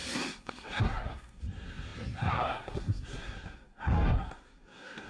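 A person's breathing close to the microphone, in irregular breaths, with strong low bumps on the microphone, the loudest about half a second in and about three and a half seconds in.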